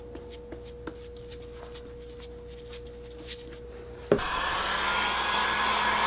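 A few light ticks and taps, then a heat gun switched on with a click about four seconds in, blowing steadily with a rushing hiss. It is being used to reactivate dried glue on the boot's midsole before the sole is stuck on.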